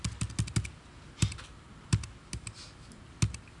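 Computer keyboard keys being pressed in quick, irregular clicks, a few heavier taps among them, as slides are skipped through.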